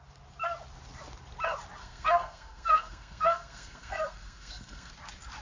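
Beagles baying on a rabbit's scent trail: a run of about seven short yelping cries, a little under two a second.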